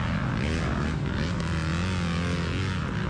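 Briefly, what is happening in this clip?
Dirt bike engines passing one after another, their pitch rising and falling as the riders throttle on and off.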